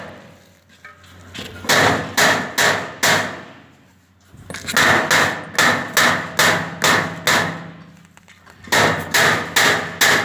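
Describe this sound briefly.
Hammer striking a galvanized sheet-metal duct hood along its seam.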